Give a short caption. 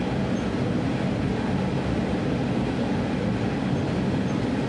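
Diesel railcar heard from inside the cab while running in a tunnel.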